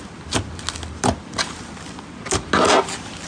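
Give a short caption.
Thick green slime being stretched and squeezed by hand: soft tearing and crackling with irregular small clicks and pops.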